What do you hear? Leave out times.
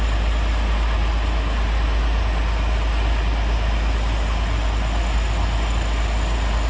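Diesel locomotive hauling a gravel train slowly toward the listener.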